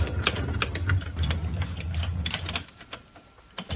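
Quick, light clicks and taps over a low rumble; the rumble stops about three seconds in, leaving a few scattered clicks.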